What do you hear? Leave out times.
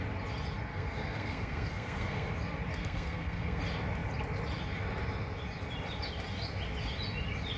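Steady outdoor background noise with a low rumble.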